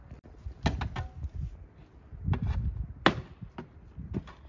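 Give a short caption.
A series of irregular sharp knocks and thuds, about a dozen.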